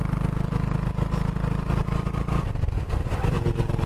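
Motorcycle engine running while riding along at road speed, with a heavy, steady low rumble that eases briefly about two and a half seconds in.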